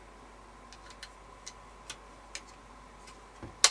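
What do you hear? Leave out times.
Hard plastic clicks from a Synology DS220+ tool-less drive tray being snapped onto a 3.5-inch WD Red hard drive: a run of light clicks.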